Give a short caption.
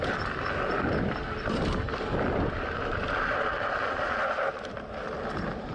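NAKTO 36 V 300 W fat-tyre electric mountain bike being ridden over rough ground: a continuous rumble of tyres with many knocks and rattles from the bike.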